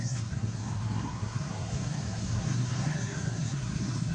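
A steady low rumble throughout, with no distinct calls standing out above it.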